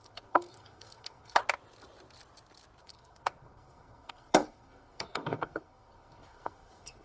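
Scattered sharp metallic clicks and clinks from a ratchet wrench undoing the small 10 mm fuel-rail bolts, the loudest about four and a half seconds in. A quick run of ratchet clicks follows just after.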